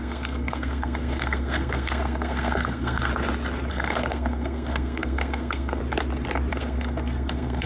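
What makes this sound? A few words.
paper wrapper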